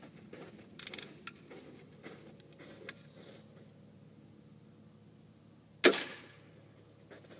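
A single BB gun shot about five and a half seconds in: one sharp crack with a short fading tail. A few faint clicks and rustles come before and after it.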